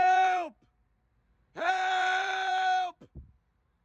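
A woman's voice giving long, held, high-pitched calls, a mock eerie luring call. Each call holds one steady pitch and drops as it ends: the first trails off just under a second in, and a second runs from about two to three seconds in.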